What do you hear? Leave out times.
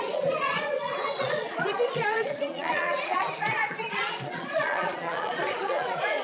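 A group of toddlers' voices chattering and calling out over one another in a large room.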